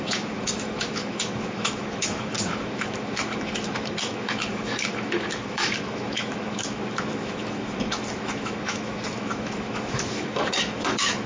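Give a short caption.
Metal chopsticks clicking and clattering against a ceramic plate and dishes: scattered light taps, with a few busier flurries of clicks.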